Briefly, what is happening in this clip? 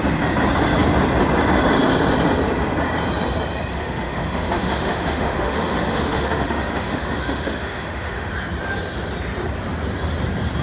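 Freight cars of a CN freight train rolling past close by.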